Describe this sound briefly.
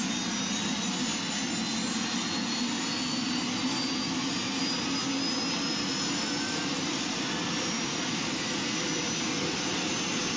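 MTT Y2K Superbike's Rolls-Royce Allison 250 gas turbine running just after start.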